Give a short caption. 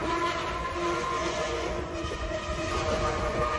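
Freight train of boxcars rolling past close by: a steady rumble and clatter of steel wheels on the rails, with brief high wheel squeals now and then.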